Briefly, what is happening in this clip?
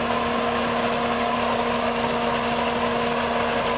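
Crawler tractor's diesel engine running steadily under load as it pulls a drainage plow through the soil: a continuous drone whose pitch wavers slightly a few times.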